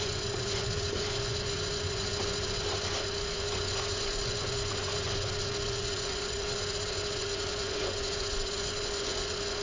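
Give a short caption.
Steady electrical hum: one constant mid-pitched tone and a few fainter higher whines over an even hiss.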